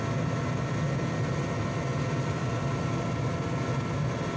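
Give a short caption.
Steady, even drone of an aircraft in flight, heard from inside its cabin, with a few faint steady tones above the low rumble.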